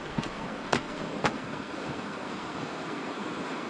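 Shallow river rushing steadily over rocks below, with three short light taps about a second in, as small items are set down on a metal guardrail.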